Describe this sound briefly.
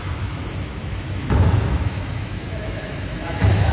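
Basketball game on a hardwood gym court.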